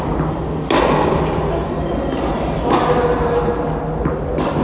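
Tennis ball struck by racquets and bouncing on an indoor hard court during a rally: sharp pops, each with a short ring of hall echo, the loudest about a second in and another near the end.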